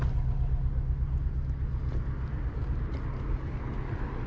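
Wind rumbling steadily on a GoPro 10's microphone while cycling, with traffic noise underneath and a few light clicks near the start.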